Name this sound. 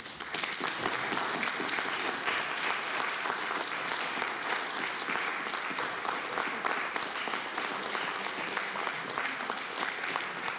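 audience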